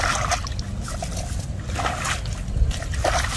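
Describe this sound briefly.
Wet mud and shallow water sloshing and splashing as hands dig and pull clods away from a buried trap.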